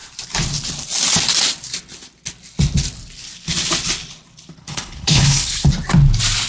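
Plastic shrink-wrap being torn and crinkled off a cardboard box, in irregular rustling bursts with a few thumps. The loudest thump comes about five and a half seconds in, and the sound stops about a second before the end.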